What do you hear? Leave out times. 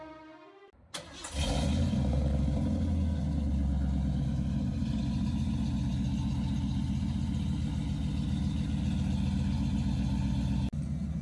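1991 Ford F-150's 351 V8 starting up and running, loud and steady.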